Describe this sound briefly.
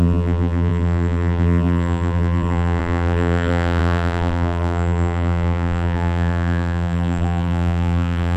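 Steady rumble of city street traffic, a constant low noise with no single event standing out.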